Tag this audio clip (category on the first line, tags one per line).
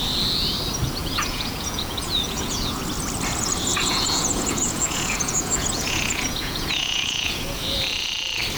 Sound effects > Animals
BIRDSONG
FROGS
LAKE
NATURE
WILDLIFE